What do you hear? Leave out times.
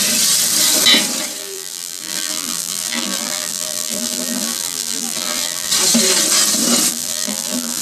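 A long metal ladle stirs and scrapes a spice paste as it fries and sizzles in an aluminium pot, the masala being fried down.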